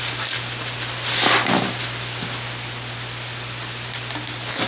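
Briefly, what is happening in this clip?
Handling noises from rifle parts and tools during a handguard install: a handful of brief clicks and rustles.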